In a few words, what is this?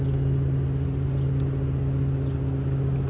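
ship engine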